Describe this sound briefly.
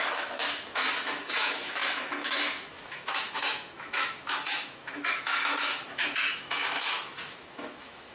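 Thin wooden runner strips being slid and seated in the metal miter slots of a table saw top. It starts with a short scraping slide.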